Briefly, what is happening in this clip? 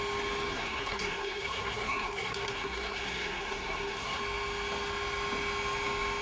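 A steady mechanical whir with several held tones.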